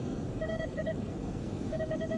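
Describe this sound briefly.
Metal detector beeping over and over in short pitched tones as the coil is swept over a buried target, which signals the coin in the hole.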